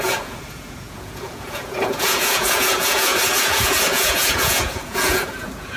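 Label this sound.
scouring pad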